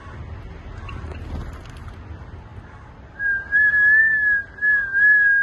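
A steady, pure whistled note, slightly wavering in pitch, held for about two and a half seconds with a short break in the middle. It begins about three and a half seconds in.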